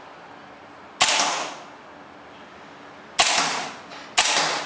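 Western Arms Patriot M4 gas-blowback airsoft pistol fired in single shots: three sharp reports, each trailing off in a short ringing echo, the first about a second in and the last two about a second apart, with another shot starting right at the end.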